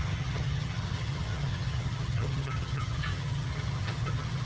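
Minced onion dropping into oil in a wok, with faint sizzling and a few light pops in the second half, over a steady low hum.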